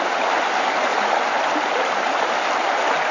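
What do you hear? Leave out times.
Steady running water, an even rushing that does not change.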